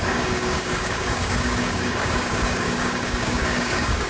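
Oxy-fuel torch flame burning steadily during brazing, a constant even hiss with a faint steady hum underneath.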